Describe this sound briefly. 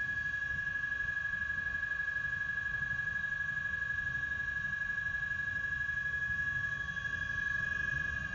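Brushless electric scooter hub motor, 48V/52V and 1000W, spinning its free-hanging 18-inch wheel at full speed with no load. It gives a steady high-pitched whine over a low rumble that holds without change. The display reads about 63.7 km/h, the motor's top speed.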